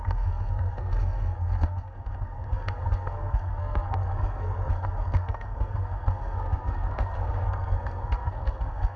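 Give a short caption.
Wind buffeting and road rumble picked up by a handlebar-mounted GoPro on a moving bicycle, with frequent irregular sharp knocks and rattles as the bike rolls over bumps and pavement joints.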